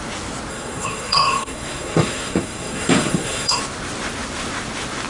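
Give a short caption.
Small glass prep bowls being handled and set down: a few light knocks and clinks, two of them ringing briefly like struck glass, over a faint steady room hiss.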